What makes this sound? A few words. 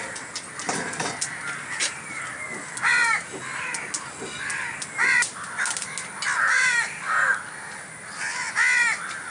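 crow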